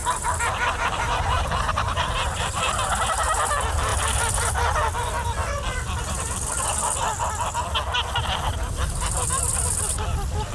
Güstebieser Loose, Neulewin - river Oder dike, a flock of geese
Güstebieser Loose, Oderbruch, at the river Oder, on the dike, listening to a flock of fat geese.
(Sony PCM D50, DPA4060)
Neulewin, Germany, 29 August 2015, ~14:00